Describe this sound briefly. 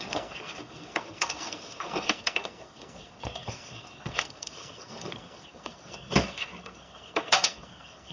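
Handling noise: irregular clicks, taps and knocks as an HDMI cable and its plugs are handled, a few sharper knocks standing out.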